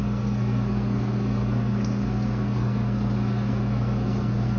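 Steady low hum of a running kitchen appliance, unchanging, with a few faint ticks.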